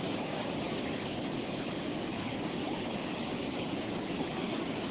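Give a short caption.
River water rushing steadily over rocks and through a small rapid, a continuous even noise.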